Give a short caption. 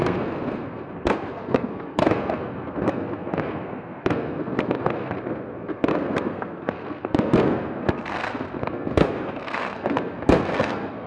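Fireworks going off without a break.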